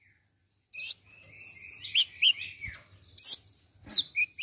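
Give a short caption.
Caged male copper-throated sunbird (kolibri ninja) singing.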